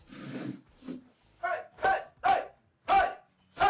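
A dog barking, a run of short barks about one to two a second, starting about one and a half seconds in.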